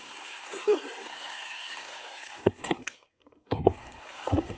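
Small remote-control toy car running across a wooden floor, its little motor and plastic wheels rattling, with a quick series of knocks and clatters in the second half.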